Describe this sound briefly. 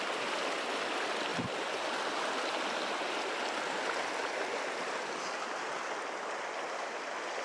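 Spring creek water rushing over rocks in a whitewater riffle, loud and steady.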